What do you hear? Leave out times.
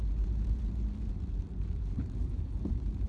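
Car driving along a road, heard from inside the cabin: a steady low engine and road rumble.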